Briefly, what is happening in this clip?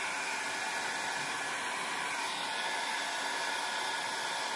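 Steady whirring rush of an electric blower motor running without a break, its tone shifting slightly now and then.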